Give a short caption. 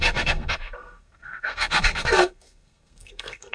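Kitchen knife cutting and scraping on a wooden cutting board as a live spoon worm (Korean gaebul, the 'penis fish') is slit open, in irregular rasping strokes.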